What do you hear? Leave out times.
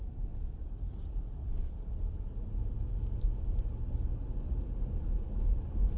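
Steady low rumble of a car's engine and tyres heard from inside the cabin while driving through city streets.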